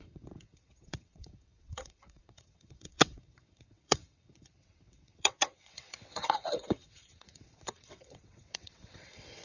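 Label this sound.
spoon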